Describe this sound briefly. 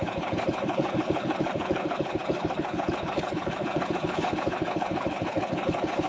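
A small engine running steadily at an even pace, with a fast regular beat.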